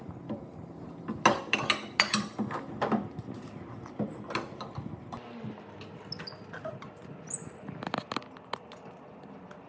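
Light clattering and tapping of dishes and objects on a stainless-steel tabletop, busiest about one to three seconds in, with a few brief high squeaks around six to seven seconds in.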